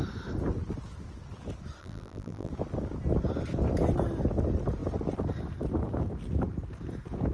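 Wind buffeting the phone's microphone: a loud, uneven low rumble in gusts, strongest in the middle.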